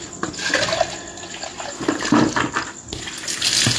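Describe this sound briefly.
Water being scooped from a plastic bucket with a steel mug and poured over a person, splashing onto the ground, with knocks of the mug against the bucket.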